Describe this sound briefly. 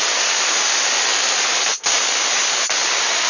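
Homemade 15 kV high-voltage spark gap firing continuously across a bank of foil-wrapped bottle capacitors: a loud steady hiss with a thin high whine.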